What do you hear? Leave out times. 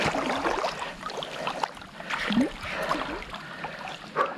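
Wels catfish thrashing at the surface in shallow water.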